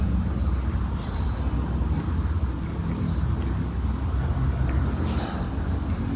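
Sunbird giving short, high chirps that fall in pitch, about one every second or two, the first the loudest, with a few faint clicks over a low steady hum.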